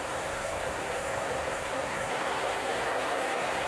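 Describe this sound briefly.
Steady rushing noise of an aircraft in flight.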